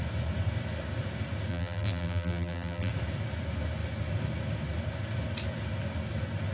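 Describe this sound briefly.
Steady rumble of water at a rolling boil in a wok on a gas stove, with metal tongs clinking sharply against the wok several times as blanched pork ribs are lifted out.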